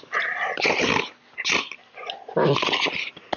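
Black poodle growling and snarling in a series of short bursts while its coat is being combed, a sign that it objects to the grooming.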